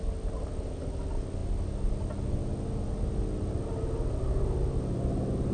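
Subaru SOHC EJ257 hybrid flat-four engine idling steadily. The owner finds the idle too low and puts it down to a worn throttle body bore.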